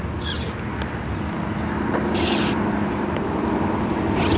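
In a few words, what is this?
outdoor ambience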